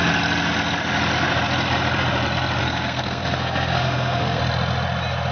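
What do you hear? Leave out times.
Sonalika DI-50 RX tractor's diesel engine running steadily under load while pulling a rotary tiller through the soil.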